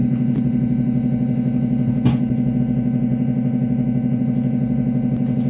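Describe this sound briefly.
Beckhoff AS1000-series stepper motor turning very slowly, giving a steady low hum with a fast, even pulse from its steps.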